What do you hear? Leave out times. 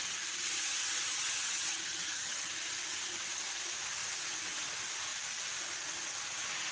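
N-gauge model train running on plastic track.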